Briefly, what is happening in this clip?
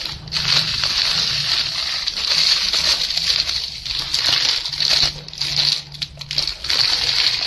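Plastic bag crinkling as ground dried chilli flakes are shaken out of it into a clay mortar: a steady rustling hiss that stops briefly a few times.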